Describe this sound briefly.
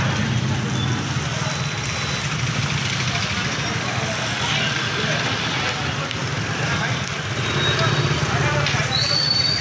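Street noise with indistinct voices and passing vehicles.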